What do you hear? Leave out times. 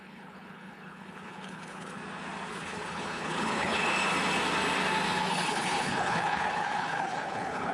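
DB class 218 diesel-hydraulic locomotive approaching and passing with its train.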